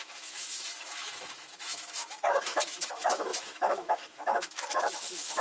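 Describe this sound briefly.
Cloth being rubbed over a linseed-oiled wooden benchtop: a soft wiping hiss.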